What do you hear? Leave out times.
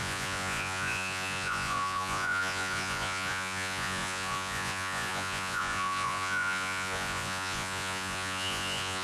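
Nature-sound recording of steady rain.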